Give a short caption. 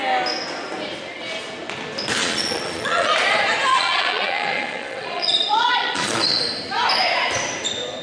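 Volleyball rally in a gym: several sharp smacks of the ball being hit, with players and spectators shouting and short high squeaks, all echoing in the large hall.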